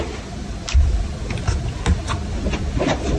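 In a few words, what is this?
handling noise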